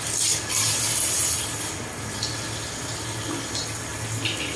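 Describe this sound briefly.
Water from a handheld shower sprayer running over a man's hair and splashing into a shampoo basin as his hair is rinsed.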